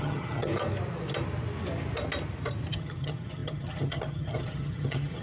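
A truck's rear drum-brake adjuster being pried notch by notch with a flat bar through the backing-plate slot, clicking as it turns to loosen the brake shoes. The clicks are sharp and irregularly spaced, about ten of them, over a low steady hum.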